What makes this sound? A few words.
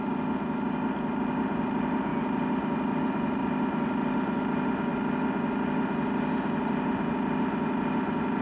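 model boat engine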